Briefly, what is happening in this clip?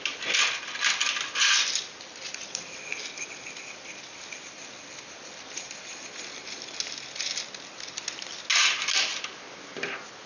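Hard plastic parts of a 3D-printed filament spool holder being handled and fitted into a coil of filament, making clicking, clattering and rattling in irregular bursts with quieter spells between.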